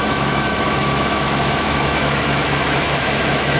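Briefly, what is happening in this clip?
Kubota diesel engine of a tracked rotary tiller running steadily under load while tilling a muddy rice field, a constant drone with no change in speed.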